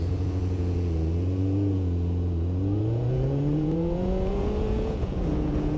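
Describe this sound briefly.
Motorcycle engine pulling away under the rider.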